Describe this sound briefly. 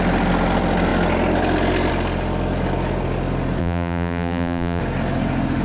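TYM T25 compact tractor's three-cylinder diesel engine running steadily while the front loader's grapple lifts and carries a log.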